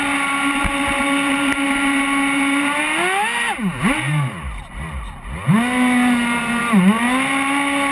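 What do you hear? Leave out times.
RC jet boat's motor running hard with a steady whine, its pitch dipping sharply and climbing back as the throttle is eased and reopened.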